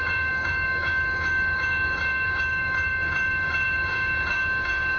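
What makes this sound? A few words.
crossing bell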